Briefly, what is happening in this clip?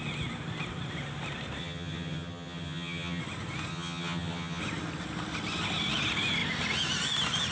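Small RC crawler trucks with electric motors (a WPL C24 pickup and an MN99S Defender with a 260-size motor) whining and squealing through their gearboxes as they crawl over dry dirt, with the tyres scrabbling on the soil.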